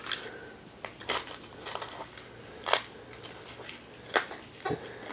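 Scattered clicks and light clatter of small metal objects being handled by hand, the loudest a sharp click about three seconds in.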